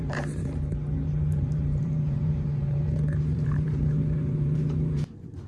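Refrigerator running with a steady low hum, which stops abruptly about five seconds in.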